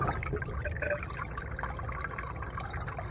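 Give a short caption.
Water poured into a funnel and running down a PVC pipe, trickling and splashing as it fills a water trough below.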